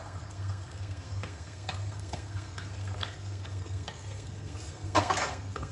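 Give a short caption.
A metal spatula stirring a thick vegetable curry in a kadhai, knocking and scraping against the pan at irregular intervals.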